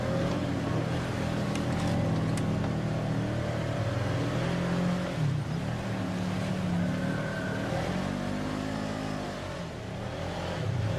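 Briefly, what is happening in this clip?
Side-by-side UTV engines revving, their pitch rising and falling again and again as the machines work along the trail.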